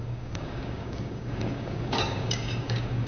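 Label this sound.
screws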